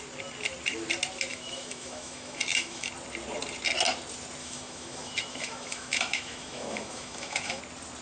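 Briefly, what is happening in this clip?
Light, irregular metallic clicks and taps from a small metal tool working at the motor shaft of an opened electric blower, fitting a small ring cut to size onto the shaft. A faint steady hum runs underneath.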